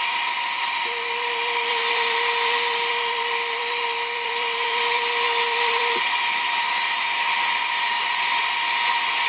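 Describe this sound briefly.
CNC router spindle running with its bit cutting baltic birch plywood: a steady whine over a loud hiss.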